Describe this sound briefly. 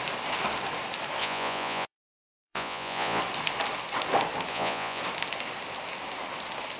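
Heavy rain and hail pelting a paved road: a dense, steady hiss pricked with many sharp ticks of hailstones striking.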